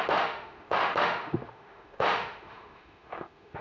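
Pistol shots: two quick double taps about a second apart, then a single shot, each trailing off in a ringing echo.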